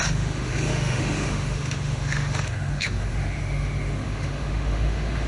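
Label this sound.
engine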